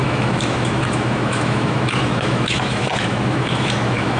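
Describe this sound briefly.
Close-miked mouth sounds of chewing food.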